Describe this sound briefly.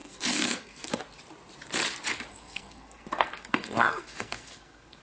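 A cardboard shipping box being opened by hand: a series of short rasping tears and scrapes of cardboard and packing.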